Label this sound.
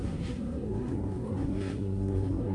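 engine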